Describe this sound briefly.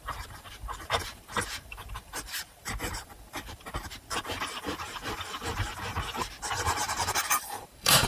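Steel-tipped nib of a 1941 Parker Duofold Herringbone fountain pen scratching across paper in short writing strokes, turning into a longer continuous scratching of looping scribbles.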